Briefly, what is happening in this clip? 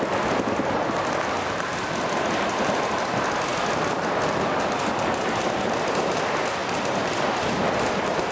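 Several paintball markers firing in rapid, continuous volleys of pops inside a large hall.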